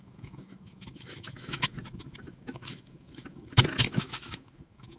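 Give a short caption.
Irregular clicks, taps and light clatter of plastic battery-casing parts, metal terminals and small tools being handled as a replacement circuit board is fitted into a cordless tool battery pack.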